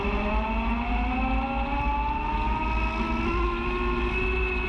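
Side-by-side UTV engine running under way, its pitch climbing steadily over the first two to three seconds as it speeds up, then holding steady, with a low rumble underneath.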